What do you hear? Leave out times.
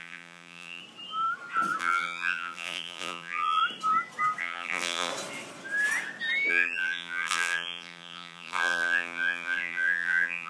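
Oriental magpie-robins singing: bursts of rapid, short whistled notes and chirps, with a few soft knocks in between.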